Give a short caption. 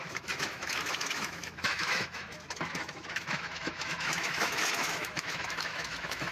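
Dry dog kibble pouring and rattling into a plastic basin: a dense patter of many small hard clicks.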